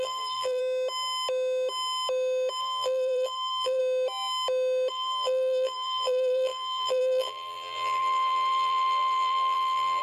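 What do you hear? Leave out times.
First Alert emergency alert radio sounding an EAS alert.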